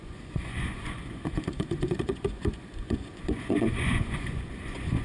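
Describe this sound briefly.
Wind and water rushing around a racing sailboat in strong wind, with a run of quick clicks and knocks from deck gear as the crew work the sheets.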